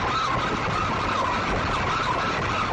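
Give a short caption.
Stacked horn loudspeakers of a competition sound system blaring a continuous, wavering, siren-like wail.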